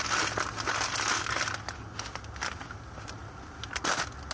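A brown paper bag crinkling as hands rummage inside it: dense rustling for the first couple of seconds, then scattered crackles and a short burst of crinkling near the end.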